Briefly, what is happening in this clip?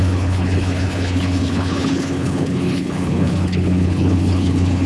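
Tractor-driven thresher running while it threshes mung beans: a steady engine hum with a rushing noise from the machine over it.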